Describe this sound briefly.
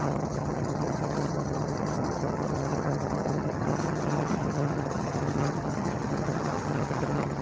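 Wind buffeting the microphone of a rider moving downhill on a two-wheeler, a loud, steady, rumbling rush with no engine note standing out.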